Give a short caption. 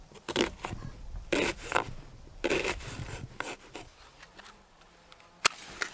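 A kitchen knife chopping an onion on a plastic cutting board: irregular knocks of the blade through the onion onto the board, grouped in quick pairs and triples.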